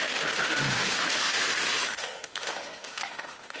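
Paper bag rustling and crinkling loudly as a hand rummages inside it, easing after about two seconds into softer crackles and light paper clicks.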